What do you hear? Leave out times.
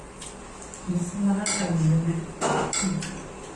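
Metal spoons and forks clinking and scraping against bowls and plates as two people eat, in scattered sharp clicks, about nine of them.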